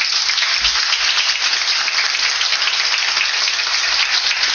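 A small group of people applauding, many hands clapping together at an even level.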